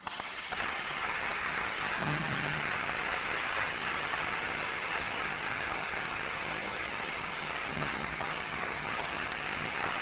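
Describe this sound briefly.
Concert audience applauding, starting suddenly after silence, holding steady.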